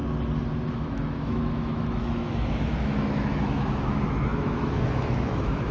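Road traffic on a multi-lane highway: cars driving past in a steady stream of tyre and engine noise, growing a little louder in the second half as cars pass close by.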